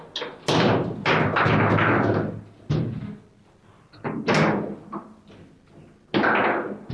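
Table football (foosball) table in play: sharp, irregular knocks and thuds as the ball is struck by the figures and the rods clack in the table. The loudest knock is about half a second in, and further clusters come midway and near the end.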